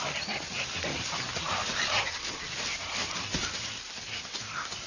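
Mountain gorillas making short, irregular soft grunts and calls while feeding as a group.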